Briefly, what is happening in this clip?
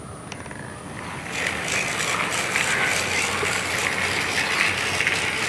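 Handmade miniature 4-6-2 YP class model steam locomotive running along its track: a dense mechanical whirring rattle of its gears and running gear.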